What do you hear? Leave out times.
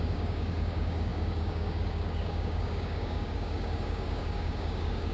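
Henschel-built Class M6 diesel-electric locomotive's engine running steadily at low speed with a deep, even drone as it backs onto the carriages for coupling.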